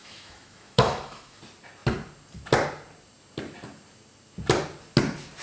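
Open hands slapping a tabletop one at a time, about seven sharp slaps at an uneven pace, a few coming close together. In this hand-slapping game one slap passes the turn to the next hand and a double slap reverses the direction.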